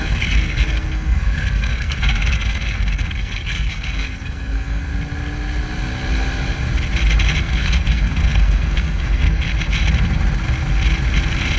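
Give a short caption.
Touring motorcycle engine running under way, its pitch rising and falling with the throttle, over a low rumble of wind on the microphone.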